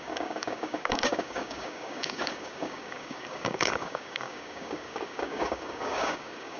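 Handling noise from a camera being picked up and carried: scattered sharp clicks and knocks with faint rustling, a quick double click a little over half a second in and the loudest knock about three and a half seconds in.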